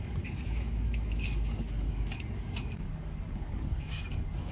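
A steady low rumble on the microphone, with several short, sharp clicks and clinks. The loudest cluster of clicks comes about four seconds in.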